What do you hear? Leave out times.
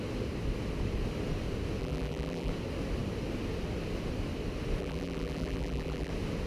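Wind buffeting the microphone over the steady rush of breaking white water.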